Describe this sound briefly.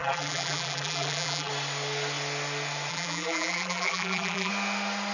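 Electric random orbital sander running steadily against a steel plate.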